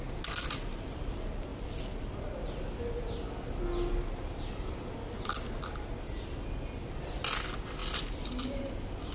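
Scattered light clicks and rustles from a gold-plated choker with pearl-bead drops being handled, its beads and chain knocking together. Two of the clicks stand out, about half a second in and near seven and a half seconds in.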